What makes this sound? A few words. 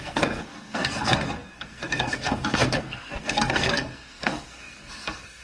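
kitchen utensils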